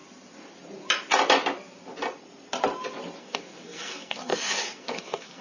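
Steel spoon clinking and scraping against a steel pot in a string of separate knocks and scrapes, while dry fruits are stirred into milk for kheer.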